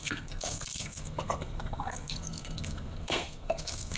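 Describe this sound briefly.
Foil trading-card packs and a cardboard blaster box handled by hand: irregular rustling, crinkling and light taps.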